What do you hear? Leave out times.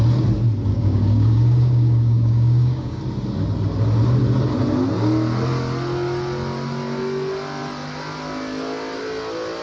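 454-cubic-inch naturally aspirated LS V8 (sleeved iron 5.3 block) on an engine dyno making two pulls.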